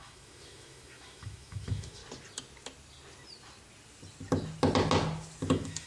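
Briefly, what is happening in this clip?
Syrian woodpecker hammering its bill into a wooden window frame, chiselling at and damaging the wood.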